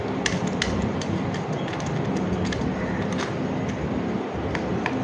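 Small sharp clicks and taps of a screwdriver and copper wire on the brass terminal screws of a switchboard socket as a wire is fastened, a few scattered clicks with the sharpest two near the start. A low steady hum runs underneath.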